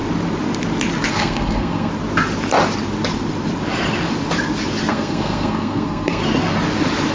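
Stainless nail nippers snipping at a thick, fungus-infected big toenail: a few short, sharp clicks, the loudest a little under two and a half seconds in, over a low steady hum.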